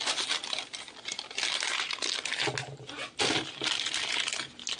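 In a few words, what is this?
paper bag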